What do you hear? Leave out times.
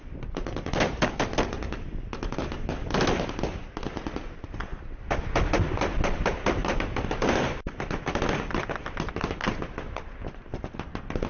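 Close-range small-arms fire: rapid automatic bursts mixed with single shots.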